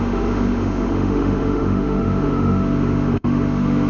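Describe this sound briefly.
2007 Yamaha FZ1S's inline-four engine idling steadily through an Akrapovič slip-on exhaust.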